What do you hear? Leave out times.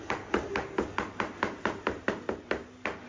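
A metal bench scraper chopping a floured rope of gnocchi dough into pieces on a wooden board.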